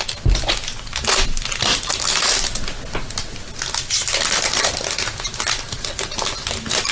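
Foil-plastic wrapper of a trading card pack crinkling and tearing as it is ripped open, with one sharp crack about one and a half seconds in and dense crackling for a couple of seconds after.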